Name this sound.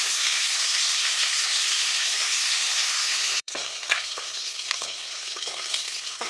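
frying fish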